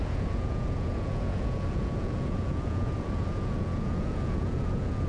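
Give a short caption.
Light single-engine propeller plane's engine and rushing wind noise through the landing.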